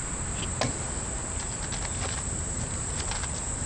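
Insects chirring steadily in one high, even tone, with a single sharp click about a second in.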